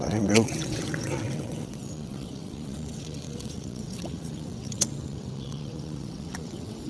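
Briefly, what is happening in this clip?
Steady low hum of a bow-mounted electric trolling motor holding the boat in place.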